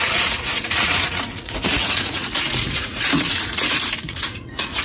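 Aluminium foil crinkling and crackling as it is wrapped and pressed by hand over a metal baking tray.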